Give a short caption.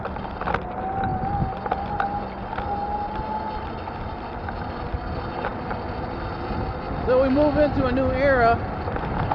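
A low steady hum while stopped.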